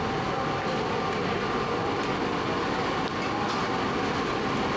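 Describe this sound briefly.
Steady drone of commercial kitchen extractor hoods running, with a constant hum.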